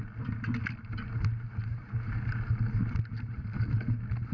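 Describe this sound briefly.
A bike ridden fast over rough forest ground.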